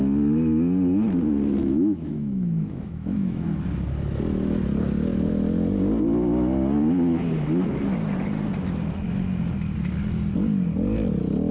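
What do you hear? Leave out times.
Motorcycle engine running under way, its note climbing and dropping over and over as it accelerates, changes gear and slows, over a steady low rumble.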